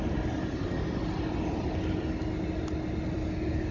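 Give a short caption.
Steady low rumble of city traffic heard from a high rooftop, with wind and a steady hum throughout, growing slowly louder.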